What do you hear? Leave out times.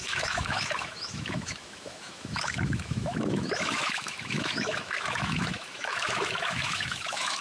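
Water splashing and sloshing in irregular bursts as a large fish is hauled out of a shallow stream on a stick, its body dragging through and slapping the water.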